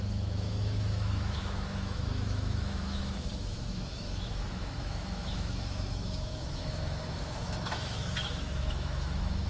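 Water running gently from an open garden hose, without a nozzle, and splashing down a greasy metal smoker door as it rinses off degreaser, over a steady low hum.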